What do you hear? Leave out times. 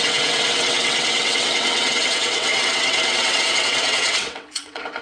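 A turning tool cutting a spinning resin-and-burl-wood hybrid blank on a wood lathe, a loud continuous scraping hiss.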